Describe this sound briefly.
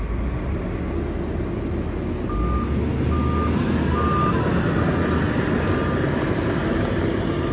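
Heavy diesel earthmoving machinery, a bulldozer and dump truck, running steadily under load.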